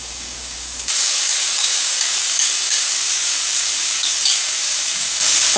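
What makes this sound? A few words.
sizzling food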